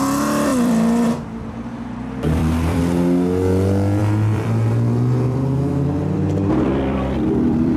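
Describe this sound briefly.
Modified cars accelerating away one after another, their engines rising in pitch through each gear and dropping back at each shift. The sound jumps abruptly from one car to the next several times.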